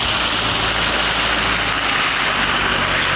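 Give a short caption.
Steady, loud rushing din of a street clash, with no distinct events standing out.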